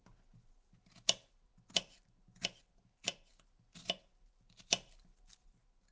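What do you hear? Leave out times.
Kitchen knife slicing strawberries on a wooden cutting board. Each cut ends in a sharp tap of the blade on the board.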